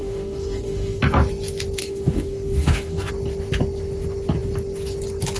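Raw chicken being cut and handled on a wooden cutting board: a few scattered soft knocks and taps, the loudest about a second in, over a faint steady hum.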